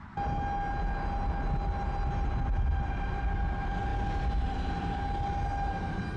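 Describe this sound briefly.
Outdoor warning siren sounding for a tornado warning, heard from a moving car over road noise.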